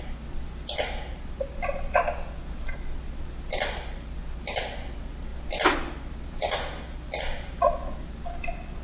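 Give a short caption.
Computer mouse clicking: about twenty sharp, irregularly spaced clicks, some in quick pairs.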